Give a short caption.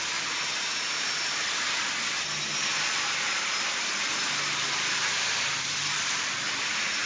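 Festool dust extractor and long-reach ceiling sander running together as popcorn texture is sanded off a ceiling: a steady loud hiss of suction airflow with a faint high whine.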